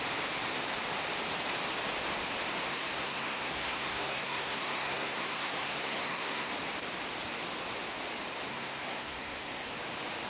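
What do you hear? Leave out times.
Steady even hiss that slowly fades.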